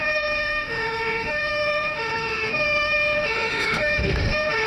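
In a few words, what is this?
siren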